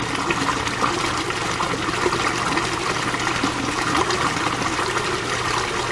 Beitou, Taipei - The sound of water
The sound of water drainage channels, Sony PCM D50